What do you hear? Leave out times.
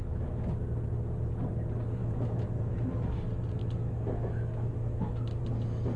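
Cabin noise of the Resort Shirakami train (Aoike set) running along the line: a steady, loud low drone with a constant hum from the railcar's running gear and engine.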